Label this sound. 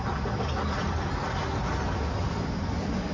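traffic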